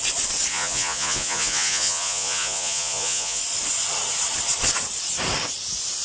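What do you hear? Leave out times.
Compressed air hissing from a handheld air blow gun, blowing dust out of the cabin blower motor and filter housing.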